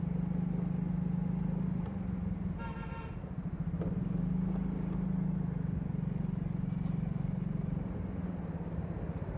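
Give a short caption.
Motorcycle engine running steadily while riding at low speed.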